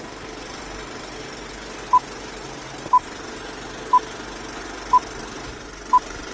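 Film-leader countdown: short, identical high beeps once a second, starting about two seconds in, over a steady whirring, crackly background noise like an old film projector.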